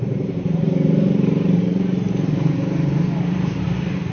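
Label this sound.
motor vehicle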